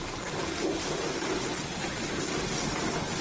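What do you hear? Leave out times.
A handbag being handled and opened.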